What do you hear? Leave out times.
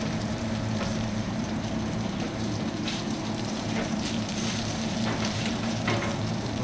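Red onion wedges sizzling on a hot flat-top griddle as they are turned with metal tongs, with a few sharp clicks of the tongs against the steel, over a steady low hum.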